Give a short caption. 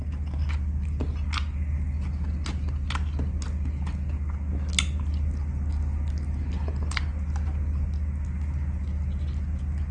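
Close-up chewing and mouth sounds of a person eating chicken and mutton with rice by hand, with scattered sharp clicks over a steady low hum.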